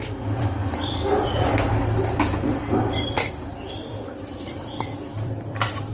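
Light, scattered clicks and clinks of a small spoon against a stainless steel plate as turmeric is sprinkled over bitter gourds, over a steady low hum.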